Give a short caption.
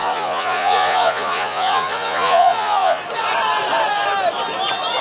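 Many overlapping voices at a soccer game: spectators and players chattering and calling out at once, with no single speaker clear.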